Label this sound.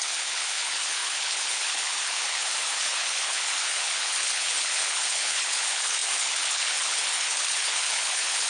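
rain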